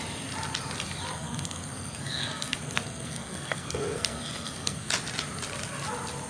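Scattered light clicks and rustling as the drone's small accessories, such as charging cables, are handled and unpacked.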